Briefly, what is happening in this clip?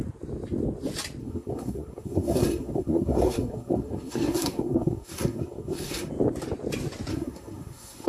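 Metal pointing tools clinking and scraping against a mortar hawk and a metal bucket during brick repointing, in irregular knocks and scrapes.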